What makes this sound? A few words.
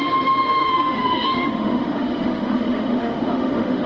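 steam whistle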